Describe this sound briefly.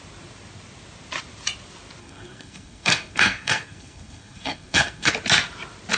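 Tarot cards being handled on a table: scattered crisp clicks and snaps of card stock, coming irregularly and often in quick clusters of two or three, as a card is laid down and the next ones are drawn from the deck.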